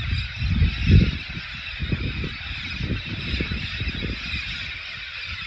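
A large flock of red-spectacled amazons (papagaio-charão) calling together, a dense continuous din of many overlapping squawks from birds gathering and flying over the trees, with low rumbling underneath.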